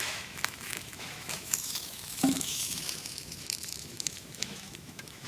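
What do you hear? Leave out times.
A small boat burning on the water, its flames crackling and hissing with irregular sharp pops.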